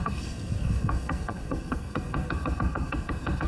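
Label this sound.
differential gears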